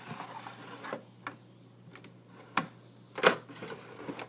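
Makeup items being sorted through and picked up: a handful of scattered clicks and knocks, the loudest about three and a half seconds in, with soft rustling in the first second.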